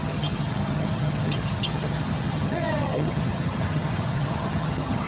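Steady road traffic passing on a busy city street. About two and a half seconds in, a short vocal sound from a person rises and falls in pitch.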